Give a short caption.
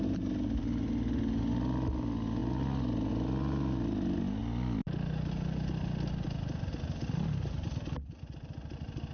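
KTM 300 two-stroke dirt bike engine revving up and down on a rough trail, its pitch rising and falling with the throttle. The sound breaks off abruptly a few times and resumes.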